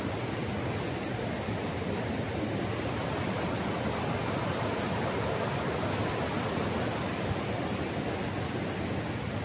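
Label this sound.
river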